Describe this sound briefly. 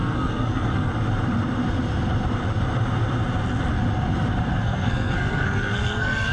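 Motorcycle engine running while riding, heard from an onboard camera, with heavy wind rush; the engine note glides slowly up and down as the revs change.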